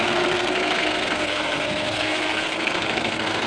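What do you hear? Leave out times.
AHWI SF1100 excavator-mounted stump grinder running steadily as its rotor chews through a stump and soil, over the drone of the engine and hydraulic drive, whose pitch shifts slightly as it loads.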